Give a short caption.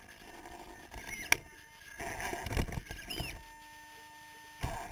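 Onboard sound of an electric RC rock crawler: short rising-and-falling whines from its motors and gears as it is throttled in short bursts, with clicks and a sharp knock of tyres and chassis on rock.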